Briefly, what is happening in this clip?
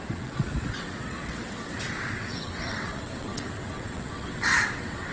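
A few brief animal calls over a faint steady background.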